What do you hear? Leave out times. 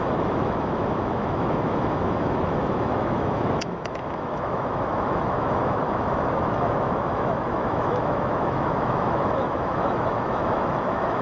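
Wind rushing over the action camera's microphone as a tandem paraglider flies: a loud, steady roar of wind noise.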